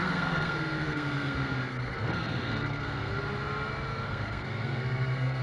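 2001 Suzuki GSX-R 600's inline-four engine through a Yoshimura racing exhaust, revs falling as the bike slows for a corner, with a short blip of revs about two seconds in. It holds low revs, then climbs again and grows louder near the end as the throttle opens out of the corner, over steady wind rush.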